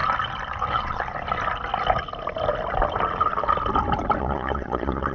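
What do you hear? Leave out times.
Underwater sound picked up by a camera in a dive housing: scattered clicks and a faint drone.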